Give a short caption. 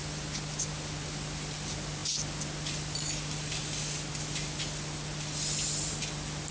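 Scrambled pay-TV audio played back from a VHS tape: a steady low hum under a constant high hiss, with irregular crackles and clicks scattered through it and no intelligible speech.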